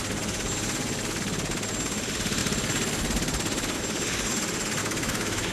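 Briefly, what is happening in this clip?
Marine One, a Sikorsky VH-3D Sea King helicopter, running on the ground with its main rotor turning.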